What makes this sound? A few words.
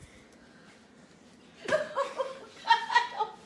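laughter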